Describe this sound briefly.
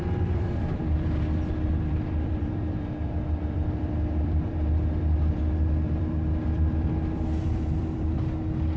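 Optare Versa single-deck bus running along the road, heard from inside the passenger saloon: a steady low engine rumble with a humming drivetrain note that changes pitch a few times as the bus speeds up and slows.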